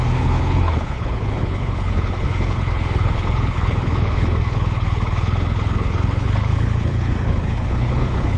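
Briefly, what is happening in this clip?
Motorcycle engine running under way, heard from the rider's seat with steady road noise.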